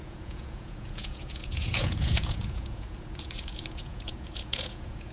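A Magic: The Gathering booster pack's foil wrapper being torn open and crinkled, in irregular crackles that start about half a second in and are loudest around one and a half seconds in, with more crinkling later.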